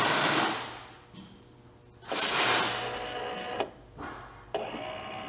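Sharpening-stone drive's electric cylinder motor on a John Deere 6000-series chopper running in two short bursts of about a second each as it moves the rod, followed by a few light clicks.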